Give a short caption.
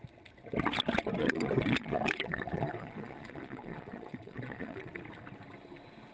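Scuba diver breathing through a regulator underwater.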